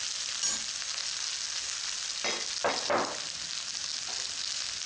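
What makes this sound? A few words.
frying food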